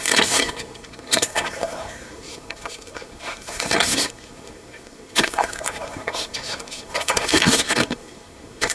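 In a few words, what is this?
pencil on paper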